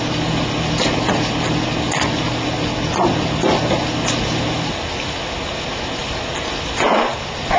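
Metal spoon scooping and tapping between a plastic tub and a stainless steel mixing bowl: about six sharp clinks spread over the first half, then one loud clank with a short ring near the end. A low steady hum stops about halfway through.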